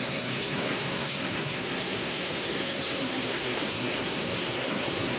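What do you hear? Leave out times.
Hammer-mill corn grinder driven by a small stationary engine, running steadily as corn is fed in and ground through a 5 mm screen. Its engine and the rushing grind blend into one loud, even mechanical noise.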